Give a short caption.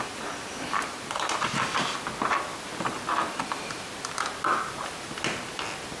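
Light clicks, taps and rustles of hands handling wires and a small circuit board while a loose wire is refitted into a screw terminal.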